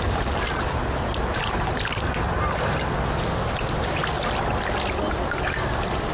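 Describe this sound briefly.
Eurasian otter moving in shallow water in a wet rock crevice: wet splashing with irregular sharp clicks, over a low steady rumble.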